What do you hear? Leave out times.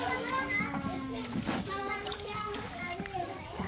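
Several high-pitched voices talking and calling.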